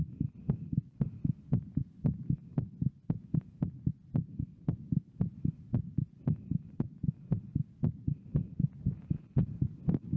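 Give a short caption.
A woman's heartbeat, fast and regular after a workout: a steady train of deep, thudding beats.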